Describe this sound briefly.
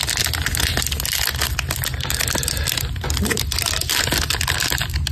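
A foil booster-pack wrapper of trading cards being torn open by hand: a run of crinkling and crackling.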